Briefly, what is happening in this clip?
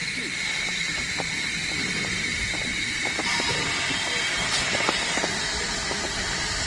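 Replica Union Pacific No. 119 steam locomotive standing still under steam, giving off a steady hiss.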